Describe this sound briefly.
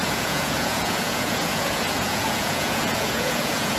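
Muddy floodwater rushing and cascading down a flight of steps, a steady, even rush of water.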